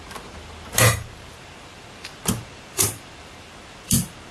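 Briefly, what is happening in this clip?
Blocks of small magnetic balls snapping onto one another.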